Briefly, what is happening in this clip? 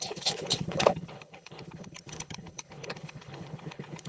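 Irregular clicking and clattering of stainless-steel kitchen trolley wire baskets and frame parts being handled and fitted, over a low steady hum.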